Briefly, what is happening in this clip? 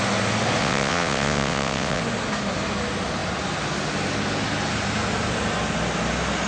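Heavy diesel vacuum tanker truck running as it drives past and away, its engine a steady low hum over tyre and traffic noise.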